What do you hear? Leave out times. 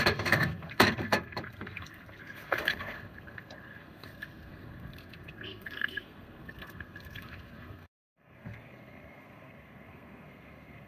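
Water trickling and dripping around a small fishing boat.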